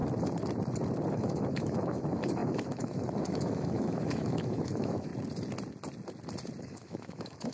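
Tyres rolling over loose gravel and dirt: a dense crackle of small stones with many sharp clicks, easing off over the last couple of seconds.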